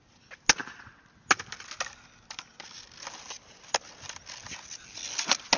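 Skateboard on asphalt: sharp wooden knocks of the deck and tail striking the street, the wheels rolling in between, then the pop and clatter of a tre flip attempt about five and a half seconds in, followed by a loud scraping as the board and rider skid across the asphalt.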